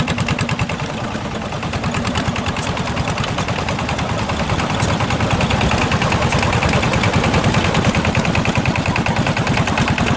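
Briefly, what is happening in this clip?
Yanmar SK single-cylinder marine diesel engine running with fast, even firing beats.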